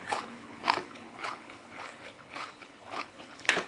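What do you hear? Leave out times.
Close-miked chewing and biting as a person eats grilled intestine salad with sticky rice and fresh herbs: irregular wet mouth clicks and bites all the way through.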